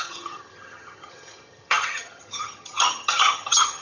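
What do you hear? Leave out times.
A metal spoon scraping and knocking inside a stainless steel mixing bowl as thick yogurt dressing is scraped out onto a salad. A couple of scrapes, a short quiet pause.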